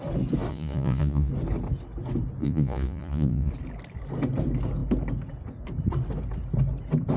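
Water splashing and rushing against the hull of an RS300 sailing dinghy under way, in surges that swell and ease every second or two, with wind buffeting the microphone.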